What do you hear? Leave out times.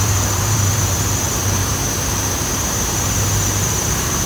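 Steady chorus of insects singing, an unbroken high trill, with a low hum beneath it and a couple of faint clicks.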